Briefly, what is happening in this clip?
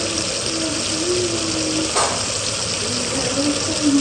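A steady hiss.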